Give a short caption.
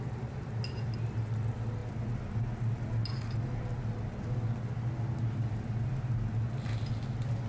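Glassware and tableware clinking a few times over a steady low hum.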